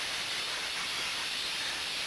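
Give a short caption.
Compressed-air blow gun blasting dust out of an electrical chassis, a loud hiss.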